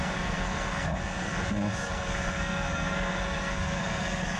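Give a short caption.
Steady drone of workshop machinery, a low hum with a faint thin whine over it.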